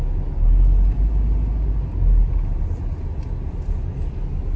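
Steady low rumble of a moving car, heard from inside the cabin, with louder swells about a second and two seconds in.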